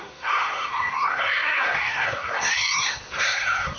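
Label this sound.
puppy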